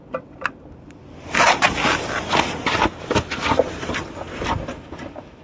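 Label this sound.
footsteps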